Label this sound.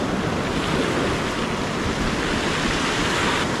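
ocean waves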